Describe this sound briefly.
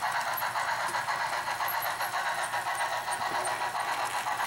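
HO-scale model train running along the track: a steady mechanical whir with fast, even clicking from the wheels and drive.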